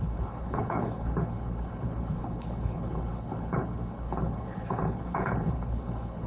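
Wooden spatula clicking and scraping against a ceramic bowl and plate as chocolate spread is scooped and spread over a crepe: a scattering of light knocks and clicks over a steady low hum.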